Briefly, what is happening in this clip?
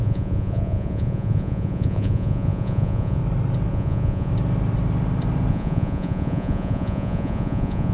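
A semi-truck's diesel engine drones steadily inside the cab under engine braking (Jake brake) on a downhill grade. The engine brake is not holding the truck's speed back.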